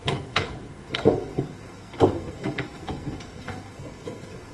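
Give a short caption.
Hand pop-rivet tool being squeezed to set a rivet through the lamp's sheet-metal base.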